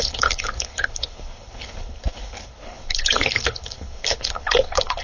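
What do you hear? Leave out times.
Hands washed under a running tap over a plastic basin: irregular water splashes and drips, and wet hands rubbing and sloshing in the water, close-miked.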